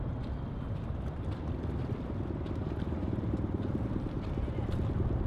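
Wind buffeting the camera microphone outdoors: a steady, fluttering low rumble.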